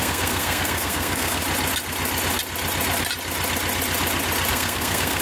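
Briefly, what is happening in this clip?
An engine idling steadily close by: a low, even drone with a fast, regular pulse.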